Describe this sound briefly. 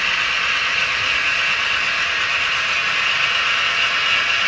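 Model diesel locomotive of the DR class 118 running with its train, a steady rattling, clattering engine-and-running sound heard through a small speaker.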